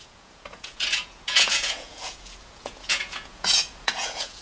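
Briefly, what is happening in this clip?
A kitchen knife chopping vegetables on a plastic cutting board: scattered knocks.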